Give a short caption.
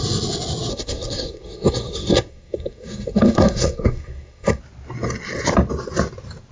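Cardboard box and packing material being handled and opened to unpack a telescope eyepiece.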